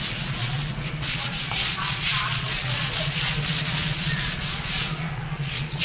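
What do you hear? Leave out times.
Blackboard eraser wiping chalk off a chalkboard in quick, repeated scrubbing strokes. A steady low hum runs underneath.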